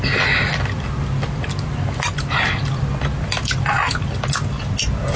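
Close-up eating sounds: wet chewing and slurping of soft jelly cubes in a sweet milky soup, with sharp clicks of a metal spoon against a glass bowl, over a low steady hum.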